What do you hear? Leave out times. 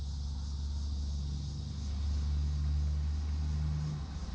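A 1951 Ford F3 pickup's 302 V8 running through dual exhaust, a low rumble that grows louder as the truck drives up, with the engine note rising and falling a little.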